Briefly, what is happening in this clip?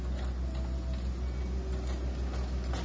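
Diesel engine of a Komatsu tracked excavator working as a tree harvester, running steadily under load.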